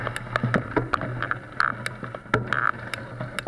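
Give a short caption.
Muffled, steady rumble of a mountain bike rolling slowly over gravel, picked up through a bike-mounted action camera, with scattered clicks and rattles throughout.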